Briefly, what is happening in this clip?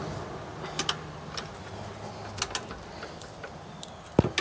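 Torque wrench ratcheting on a 21 mm socket as the lower shock-mount bolt is run down toward 100 ft-lb.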